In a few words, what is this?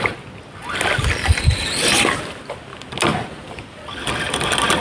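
fishing reel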